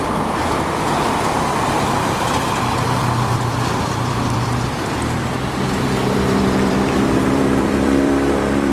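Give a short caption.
Traffic noise from cars on a city street.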